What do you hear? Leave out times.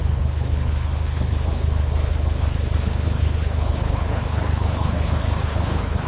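Subaru Impreza WRX STI (GVB) 2.0-litre turbocharged flat-four idling steadily through an aftermarket BLITZ exhaust: a low, even drone.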